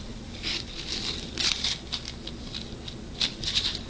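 Small plastic zip bags of rhinestone drills crinkling and rustling as they are handled, in short irregular bursts.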